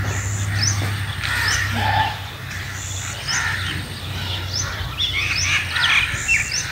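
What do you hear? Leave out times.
Birds chirping and calling continually, many short chirps and quick rising and falling notes, over faint outdoor background noise.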